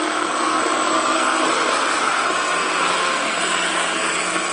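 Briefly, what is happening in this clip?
Diesel cargo truck engines running on a hill road, the sound swelling and easing as the loaded trucks move past.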